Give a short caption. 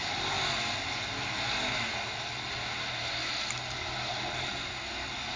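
Dirt late model race cars' V8 engines running hard around the track. A continuous loud drone whose engine notes rise and fall as the cars pass through the turn.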